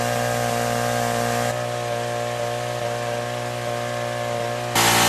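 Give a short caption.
Portable fire pump engine running steadily at constant speed.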